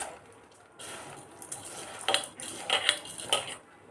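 Food being mixed by hand in a stainless steel bowl, with fingers scraping and clinking against the metal in several short bursts.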